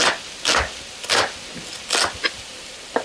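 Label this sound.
knife chopping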